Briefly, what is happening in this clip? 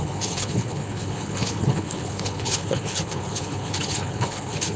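Paper being handled by hand: stiff paper blades pressed and creased on a table, giving a handful of short, sharp taps and clicks.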